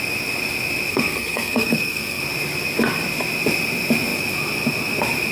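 Screwdriver working a screw on a metal outlet box and cover: a series of irregular short metal clicks and ticks, over a steady high-pitched whine.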